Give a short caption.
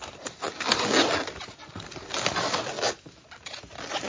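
Inflated latex twisting balloons, a geo and a long 260, rubbing and squeaking against each other and against the hands in irregular bursts as they are bent and twisted into a fish's rear fin.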